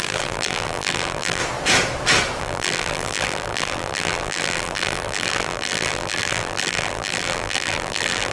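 Cordless drill with a T-bit turning a Samsung dishwasher's rear leveling-leg adjustment screw, giving an even rhythmic rasping scrape about two to three times a second as the back leg is driven down to the floor.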